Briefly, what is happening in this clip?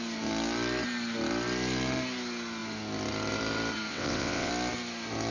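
Brush cutter (roçadeira) engine running while cutting tall weeds.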